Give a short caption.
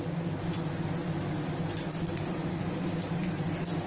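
Whole spices and cumin seeds sizzling lightly in hot oil in a stainless steel pan, with a few faint ticks as they drop in, over a steady low hum.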